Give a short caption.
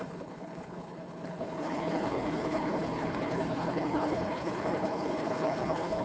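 MAN NL 313 low-floor city bus heard from inside the cabin while under way, its diesel engine and drivetrain running steadily.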